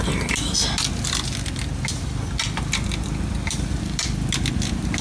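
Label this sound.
hand pump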